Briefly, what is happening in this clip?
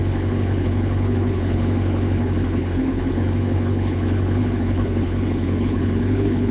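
Turbocharged 2008 Suzuki GSX-R1000 inline-four engine idling steadily on a MaxxECU standalone ECU, its idle speed slowly rising as the ECU fine-tunes itself. The tuner judges it a healthy engine.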